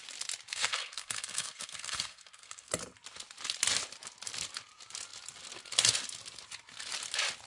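Clear plastic foil wrapping crinkling and rustling in irregular bursts as hands pull it open and slide a magazine out.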